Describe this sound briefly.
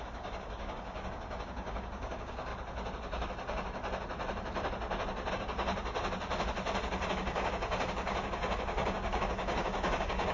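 Stroudley LB&SCR 'Terrier' 0-6-0 tank engine working hard up a steep gradient: rapid, sharp exhaust beats growing steadily louder as it approaches.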